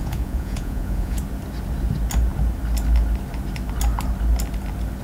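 Scattered, irregular clicks of a computer mouse and keyboard over a low steady hum.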